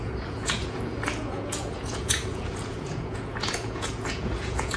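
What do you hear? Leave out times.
Close-miked eating by hand: chewing, with the wet squish of fingers mixing and scooping rice and curry, heard as many soft clicks.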